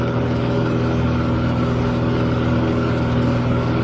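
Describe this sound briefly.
Light airplane's engine and propeller droning steadily in flight, heard inside the cabin.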